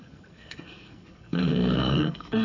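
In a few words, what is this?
burp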